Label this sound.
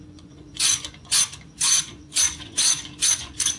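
ratchet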